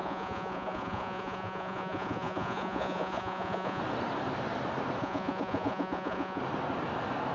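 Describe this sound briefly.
Steady road traffic noise, a continuous rumble of vehicle engines and tyres.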